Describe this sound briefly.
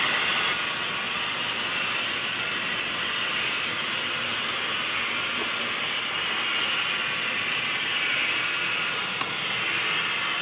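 Model trains running on a layout: a steady mechanical whirring and rattling of small motors and wheels on the track.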